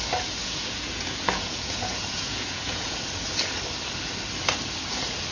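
Banana slices coated in brown sugar sizzling steadily as they fry in hot oil in a non-stick wok, with a few sharp clicks as they are stirred and turned.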